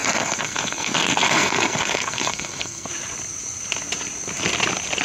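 Rustling and crackling of close handling as a freshly trapped rat is held and put away: many small irregular clicks and rustles, busier in the first couple of seconds, then sparser. A steady high-pitched whine runs underneath.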